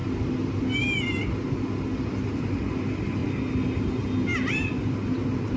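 Rose-ringed parakeet (Indian ringneck) giving short, high, rising-and-falling squawks a few seconds apart, over a steady low hum.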